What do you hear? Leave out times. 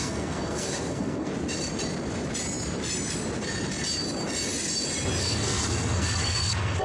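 Double-stack intermodal freight train rolling past close by.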